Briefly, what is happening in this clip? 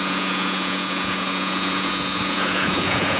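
Honda 3.5-litre V6 engine working in low speed as the all-wheel-drive vehicle crawls up a steep rocky hill, its revs rising and falling repeatedly.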